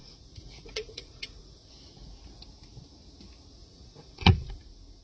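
A man drinking from a can: a few faint swallowing clicks, then one sudden loud low thump about four seconds in. Steady insect chirring runs underneath.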